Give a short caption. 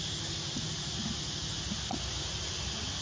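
Steady chorus of forest insects: a thin, high, unbroken whine over a softer hiss.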